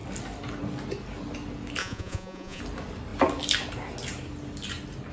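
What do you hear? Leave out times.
Soft, faint chewing and wet mouth sounds of a person eating noodles.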